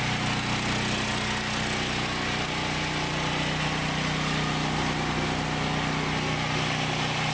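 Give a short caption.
Westinghouse WGen7500 portable generator's single-cylinder four-stroke engine running steadily at a constant speed.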